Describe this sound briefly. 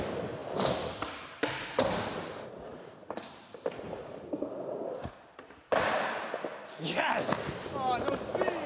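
Skateboard being ridden over wooden ramps and concrete: wheels rolling.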